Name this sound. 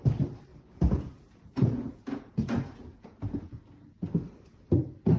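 footsteps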